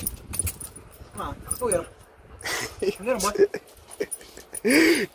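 Siberian husky whining and 'talking': a run of short howl-like cries, each rising and then falling in pitch, starting about one and a half seconds in. The loudest comes just before the end.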